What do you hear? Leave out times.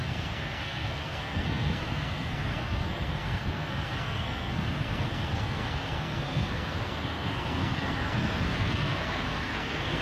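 A Boeing 737-700's CFM56-7B jet engines running at low taxi power: a steady rushing hum.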